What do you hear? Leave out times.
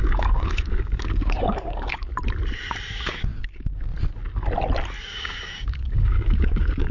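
Scuba diver breathing through an EXO-26 full-face mask's demand regulator.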